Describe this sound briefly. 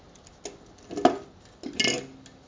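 Scattered metallic clinks and rattles of a Honda K24 balancer and oil pump housing and its drive chain being worked loose by hand.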